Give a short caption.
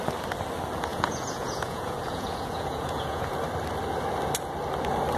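Honeybee swarm buzzing steadily.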